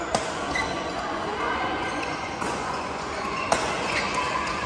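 Badminton rally: two sharp racket strikes on the shuttlecock about three seconds apart, with shoes squeaking briefly on the court floor between them. Background voices and the echo of a large hall run underneath.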